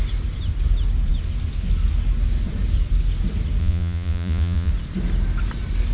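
Wind rumbling steadily on the microphone, with a few faint, brief bird chirps above it.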